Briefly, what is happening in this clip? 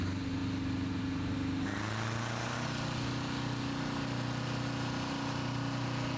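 Zetor tractor's diesel engine working at full load as it pulls a weight-transfer sled.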